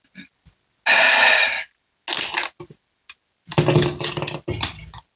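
A long breathy sigh about a second in, then a few soft clicks, and from about four seconds low mumbled voice sounds.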